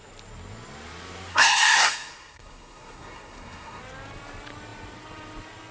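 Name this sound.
elephant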